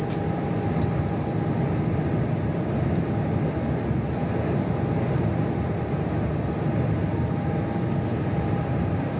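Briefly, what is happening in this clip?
Car driving at motorway speed: steady tyre and road noise with a low engine drone, unchanging throughout.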